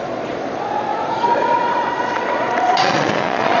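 Hushed stadium crowd while sprinters hold the set position. About three seconds in comes a sudden start signal, and the crowd noise rises at once as the 100 m race begins.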